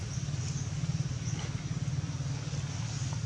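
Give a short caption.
Steady low rumble of an engine running.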